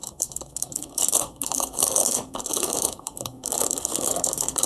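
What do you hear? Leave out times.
Clear plastic bag crinkling and rustling in irregular bursts as hands open it and pull out the contents.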